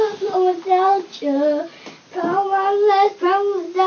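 A young girl singing alone without accompaniment: held, sustained notes in two phrases, with a short breath pause about halfway.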